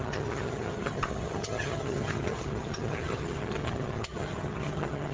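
Frankie flatbreads sizzling on a large flat griddle, with a metal spatula clicking and scraping against the hot plate several times.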